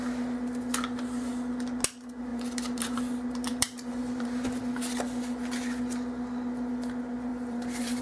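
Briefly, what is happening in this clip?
Soft handling sounds of clear adhesive tape, ribbon and cardstock being picked up and pressed down: scattered faint clicks and rustles over a steady low hum.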